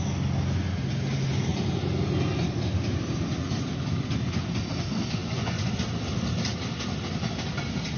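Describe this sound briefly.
Passenger train coaches rolling past at speed, the wheels clattering rapidly and steadily over the rail joints.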